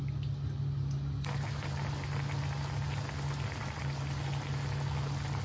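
Vegetable broth boiling hard in a wok: a steady bubbling, crackling hiss that gets much louder about a second in, over a steady low hum. A metal spatula stirs through the pot at first.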